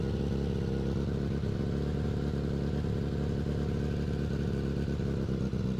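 Suzuki Bandit motorcycle's inline-four engine idling steadily while its exhaust, patched with a beer can, exhaust putty and heat wrap, is tested for leaks. A slight leak remains at the top of the patch.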